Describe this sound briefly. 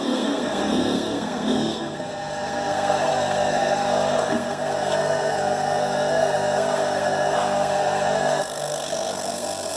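Electric motor running a white grinding wheel, with a rubber flip-flop sole held against it to finish its edge.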